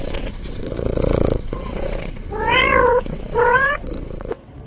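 A domestic cat purring for the first second and a half, then meowing twice, each call rising and falling in pitch.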